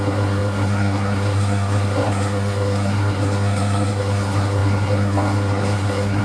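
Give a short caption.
ED9M AC electric multiple unit running, heard from inside the carriage: a steady low hum with running noise at an even level.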